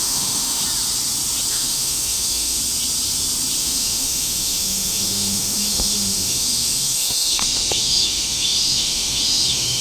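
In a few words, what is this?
bus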